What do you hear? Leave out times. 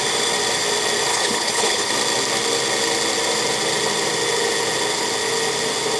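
Antique ESCO synchronous electric motor running steadily at constant speed, a hum with several steady high tones over rough noise from its old, worn bearings, which need replacing.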